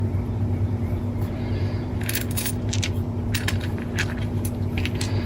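Small dice and bones clicking lightly against each other as they are picked up and handled, a scatter of short sharp clicks starting about two seconds in, over a steady low hum.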